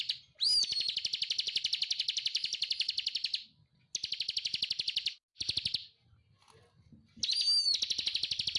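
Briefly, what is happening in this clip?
Bar-winged prinia (ciblek kristal) singing.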